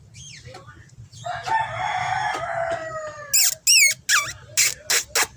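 A rooster crows, a long call falling in pitch, about one and a half seconds in. Then small caged parrots give a quick run of about six loud, shrill, warbling calls.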